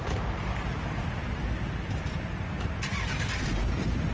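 A police car's door shuts with a sharp knock about a third of a second in, over the low rumble of a car engine running; another knock comes about three seconds in.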